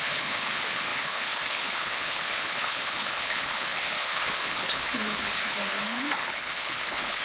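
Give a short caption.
Sweet potato stems sizzling as they are stir-fried in oil, steadily, while two wooden spatulas toss them in the pan with small scattered clicks of wood against the pan.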